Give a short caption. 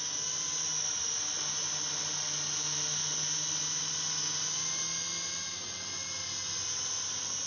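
LBLA S169 mini quadcopter's four motors and propellers whining steadily as it hovers low in altitude-hold mode, the pitch wavering slightly as the motors adjust.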